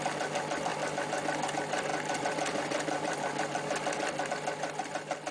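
Elna Stella TSP electric sewing machine stitching through a 3.5 mm thick leather belt: motor hum under a rapid, even needle clatter of about six stitches a second, getting quieter near the end.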